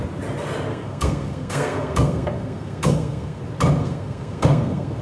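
A heavy Chinese cleaver chopping down through cooked chicken into a wooden chopping block, about six separate sharp chops a second or less apart, one cut at a time.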